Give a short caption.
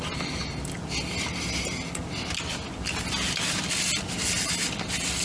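Chewing a mouthful of McRib sandwich while handling its cardboard box: scraping and rubbing of cardboard.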